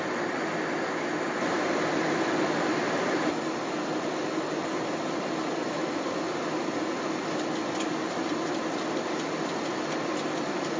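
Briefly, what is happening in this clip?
Steady rushing noise on a Boeing 737 flight deck in flight, the airflow and air-conditioning noise heard in an airliner cockpit.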